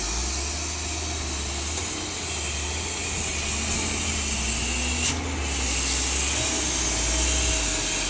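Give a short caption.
Diesel engine of a heavy three-axle dump truck loaded with sand, running low and steady as the truck crawls over a rutted dirt track.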